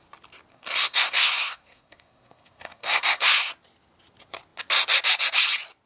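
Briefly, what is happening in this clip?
Nail file rasping against fingernail edges in back-and-forth strokes.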